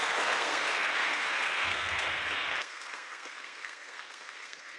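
Audience applauding, loud for about three seconds, then dropping off suddenly and fading away.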